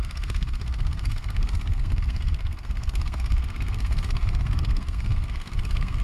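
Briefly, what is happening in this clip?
Single-cylinder diesel engine of a two-wheel walking tractor running steadily while it pulls a trailer loaded with rice sacks across a harvested paddy.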